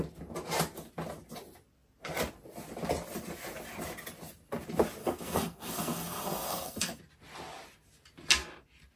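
Unpacking a cardboard furniture box: cardboard scraping and rustling as the contents are slid out, with scattered clicks. Near the end come two sharp knocks as curved wooden frame pieces are lifted out and bump together.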